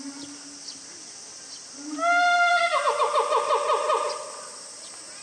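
A loud animal call from about one and a half seconds in: a steady pitched note that breaks into a fast warbling trill of about eight pulses a second, then stops about two seconds later. A steady high hiss runs underneath.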